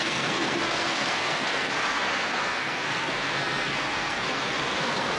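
Steady heavy rain with wind, an even, dense hiss.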